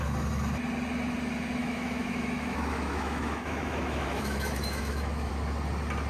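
JCB tracked excavator's diesel engine running as the machine drives down off a low-bed trailer, a steady low drone throughout.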